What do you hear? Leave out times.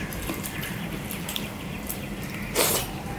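Fingers mixing rice with thin masoor dal on a steel plate: soft wet squelching and light taps against the metal.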